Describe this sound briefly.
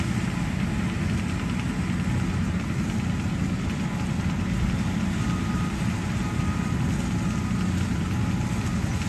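Diesel farm tractor engine running steadily.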